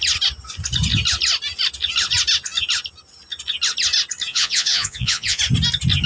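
A group of caged zebra finches calling: a busy, overlapping chatter of short, quickly falling calls, several a second, with a couple of brief low rumbles underneath.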